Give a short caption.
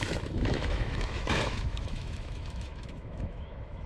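Pelleted protein deer feed poured from sacks into a rotomolded plastic gravity feeder's hopper.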